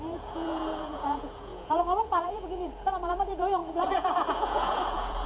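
Indistinct talking: voices speaking continuously, not clear enough to make out the words, with a short pause about one and a half seconds in.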